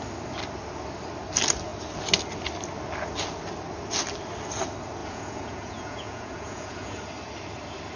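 Footsteps on a sandy path strewn with dry leaves: about half a dozen irregular crunches between about one and a half and five seconds in. A faint, steady high-pitched tone continues underneath.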